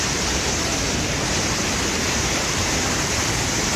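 Muddy floodwater from heavy rain rushing down a rocky cascade and churning over stones: a loud, steady rush of water.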